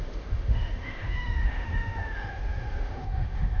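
A rooster crowing once: one long call, starting about a second in and slowly falling in pitch, over a steady low rumble.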